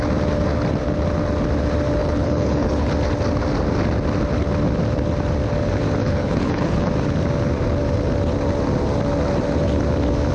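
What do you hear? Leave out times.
Yamaha R3 parallel-twin engine with a full aftermarket exhaust, pulling at high speed at nearly constant revs.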